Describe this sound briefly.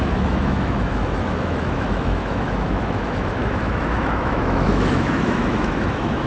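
Road traffic: cars driving past over a level crossing.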